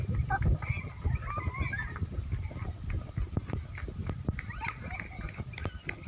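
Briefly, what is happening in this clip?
Rumbling handling noise and footsteps from a phone carried by someone hurrying on foot.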